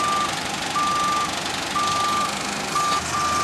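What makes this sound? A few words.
reversing alarm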